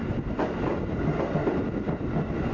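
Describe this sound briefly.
A KRL Commuter Line electric multiple unit (ex-JR 205 series) passes at close range, its wheels and traction motors rumbling and clattering over the track.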